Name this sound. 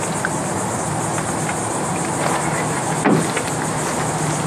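insects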